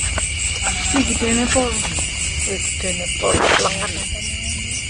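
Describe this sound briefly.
Night-time chorus of crickets.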